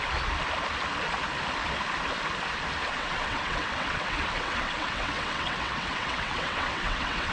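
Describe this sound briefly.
Stream water flowing steadily.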